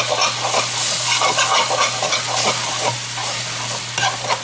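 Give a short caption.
Eggs hitting hot melted butter in a frying pan.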